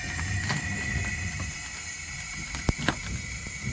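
Pneumatic air-bag (bellows) jack inflating under a car's rear suspension arm: compressed air hissing through its valve with a steady whistle as it lifts the arm to compress the coil spring. A few light clicks, and one sharp click a little before three seconds in.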